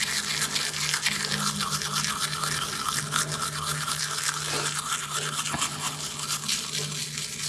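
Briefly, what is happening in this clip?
Manual toothbrush scrubbing a tongue coated in foaming toothpaste.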